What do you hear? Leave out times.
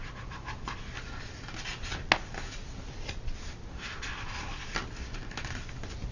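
Pages of an album photobook turned by hand: paper rustling and sliding in short irregular bursts, with scattered soft ticks, over a faint steady low hum.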